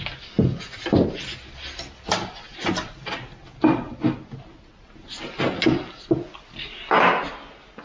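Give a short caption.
Irregular knocks and clinks of tools and metal fittings being handled at a hydraulic hose connection, a dozen or so sharp hits.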